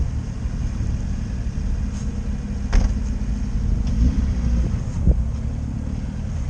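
Lada Niva's four-cylinder engine running steadily at low revs on rough off-road ground, with three sharp knocks: about halfway through, a couple of seconds later, and at the very end.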